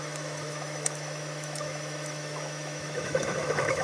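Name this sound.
scuba regulator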